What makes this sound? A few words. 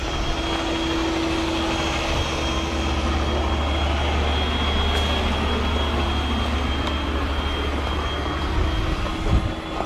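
sander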